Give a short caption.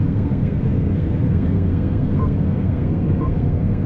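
Combine harvester running steadily while cutting soybeans, heard from inside its cab: a constant low engine and machinery drone that does not change in level.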